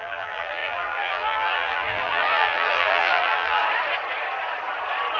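Steady murmur of many voices talking at once, a crowd's chatter with no single clear speaker.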